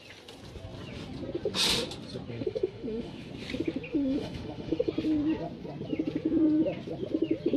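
Kolongan domestic pigeons cooing repeatedly in low, warbling phrases: the courtship cooing of a young male in breeding condition being paired with a female. A brief loud noise comes about one and a half seconds in.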